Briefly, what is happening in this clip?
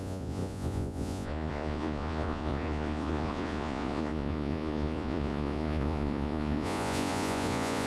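Bass boat running at speed: the outboard motor's steady engine noise mixed with wind and water rushing past the hull. The sound shifts abruptly several times where stretches are cut together.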